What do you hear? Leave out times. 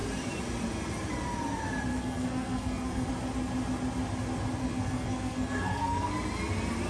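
Mori Seiki ZL-35MC CNC lathe running with its chuck spinning.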